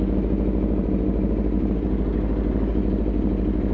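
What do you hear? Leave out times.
Aprilia RSV4's V4 engine idling steadily.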